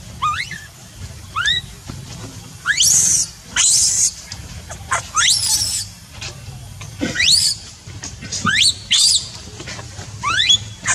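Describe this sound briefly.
Infant macaque crying in distress.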